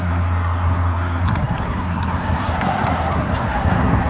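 Steady outdoor background rumble with a low hum that fades about one and a half seconds in, and a few faint clicks.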